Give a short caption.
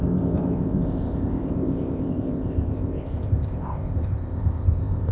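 Low, steady drone of a distant motor vehicle.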